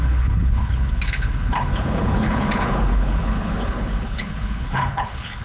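Brake caliper piston compression tool being wound in against the caliper piston, with scattered sharp metallic clicks and scrapes over a low rumble.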